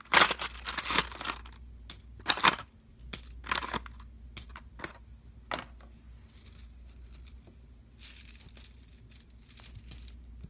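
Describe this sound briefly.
Clear plastic packaging crinkling and tearing in bursts as it is pulled open by hand, with small metallic clicks of beaded shower curtain hooks being handled and set down.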